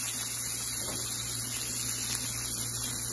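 Chopped shallots and tempering spices sizzling in hot oil in a nonstick frying pan: a steady frying hiss, with a faint low hum underneath.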